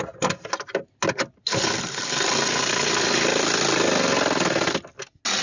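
Power tool spinning a socket on an extension, driving a dash trim-panel screw home with a fast rattling run of about three seconds. It stops briefly near the end and starts again. A few light clicks of handling the screw and socket come before it.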